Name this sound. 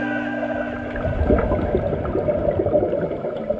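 scuba bubbles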